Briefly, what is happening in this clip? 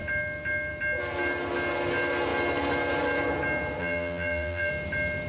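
Norfolk Southern freight locomotive's air horn sounding several long chord blasts as the train approaches, over a bell ringing in a steady pulse.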